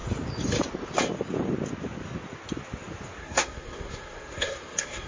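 Metal pots and lids from a Kelly Kettle Scout kit clinking against each other as they are pulled apart and set down, with rustling handling. There are a handful of sharp clinks, the loudest a little past halfway with a short ring.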